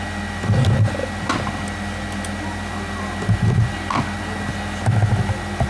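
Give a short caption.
Computer keyboard typing and single mouse clicks: a few lone clicks early.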